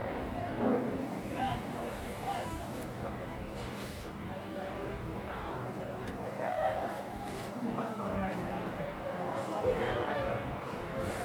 Ascolto il tuo cuore, città, I listen to your heart, city. Several chapters **SCROLL DOWN FOR ALL RECORDINGS** - Three ambiances April 25 in the time of COVID19 Soundscape
"Three ambiances April 25 in the time of COVID19" Soundscape
Chapter LVI of Ascolto il tuo cuore, città. I listen to your heart, city
Saturday April 25th 2020. Fixed position on an internal terrace at San Salvario district Turin, forty six days after emergency disposition due to the epidemic of COVID19.
Three recording realized at 11:00 a.m., 6:00 p.m. and 10:00 p.m. each one of 4’33”, in the frame of the project (R)ears window METS Cuneo Conservatory) (and maybe Les ambiances des espaces publics en temps de Coronavirus et de confinement, CRESSON-Grenoble) research activity.
The thre audio samplings are assembled here in a single audio file in chronological sequence, separated by 7'' of silence. Total duration: 13’53”
Torino, Piemonte, Italia